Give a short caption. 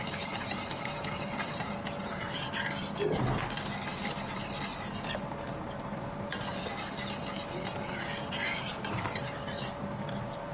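Metal spoon stirring and scraping a simmering jam sauce, thickened with cornstarch, in a stainless steel saucepan, with light clinks against the pan over a steady hum.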